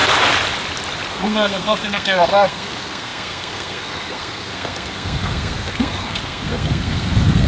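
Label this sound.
cast net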